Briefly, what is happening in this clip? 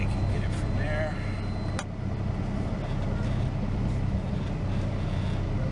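Semi-truck diesel engine running at low speed, heard from inside the cab while the truck is maneuvered slowly.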